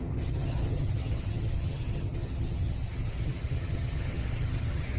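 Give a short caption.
A gravity-feed paint spray gun hisses steadily with compressed air as it sprays the car's roof, over the low rumble of the paint booth's ventilation.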